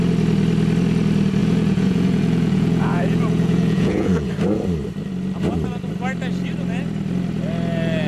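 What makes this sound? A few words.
motorcycle engine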